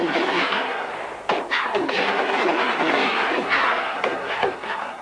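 Rifle gunfire: an irregular series of shots, some in quick succession, each trailing off in a noisy echo.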